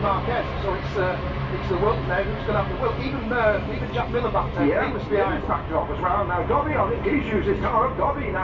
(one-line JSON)
{"title": "Silverstone Circuit, Towcester, UK - british motor cycle grand prix 2019 ... moto grand prix ... q2 ...", "date": "2019-08-24 14:35:00", "description": "british motor cycle grand prix 2019 ... moto grand prix qualifying two ... and commentary ... copse corner ... lavalier mics clipped to sandwich box ...", "latitude": "52.08", "longitude": "-1.01", "altitude": "158", "timezone": "Europe/London"}